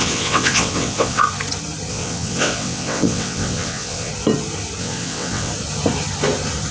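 A spoon stirring egg white into a thick spice marinade in a glass bowl, with scattered light taps and scrapes of the spoon against the bowl.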